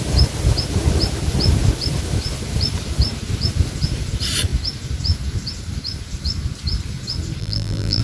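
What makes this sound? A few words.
bird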